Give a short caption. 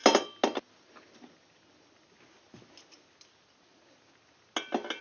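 Steel washers and a bolt clinking against a painted square steel tube as they are fitted through its hole by hand. The clinks come irregularly in clusters, each with a short metallic ring.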